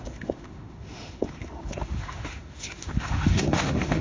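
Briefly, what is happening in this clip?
Shallow seawater sloshing around rocks and rubber boots in a tide pool as someone wades and handles stones.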